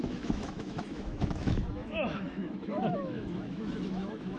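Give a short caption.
Indistinct voices of people talking on the slope.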